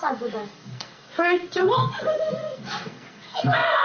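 A young child's voice: wordless calls and laughter.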